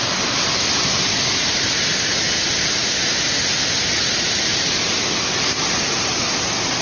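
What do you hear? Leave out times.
Artificial rock waterfall pouring into a garden pond: a steady, even rush of falling and splashing water.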